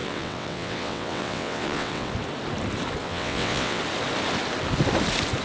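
Choppy water washing and a motor yacht's bow wake splashing, a steady rush of water noise. Wind buffets the microphone in low gusts about four and a half seconds in.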